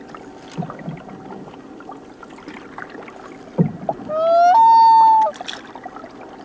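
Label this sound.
canoe paddle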